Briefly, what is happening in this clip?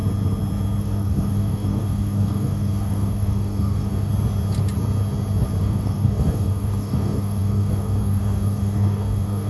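The twin Garrett TPE331-12 turboprops and propellers of a Metro 23, heard from inside the cockpit during the ground roll after landing. They make a loud steady drone with a low buzzing tone.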